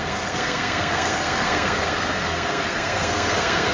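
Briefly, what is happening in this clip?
Mask making machine running steadily.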